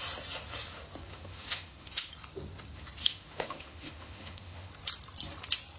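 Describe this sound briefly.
Close-up mouth sounds of a person biting and chewing blistered green peppers and stir-fried radish and pork slices.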